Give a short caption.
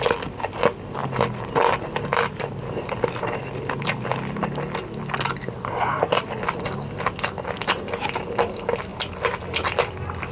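Close-miked crunching and chewing of crispy deep-fried pork belly (lechon kawali): repeated sharp, crackly bites and chews of the crunchy skin.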